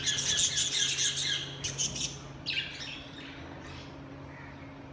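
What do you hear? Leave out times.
Indian ringneck parakeets squawking.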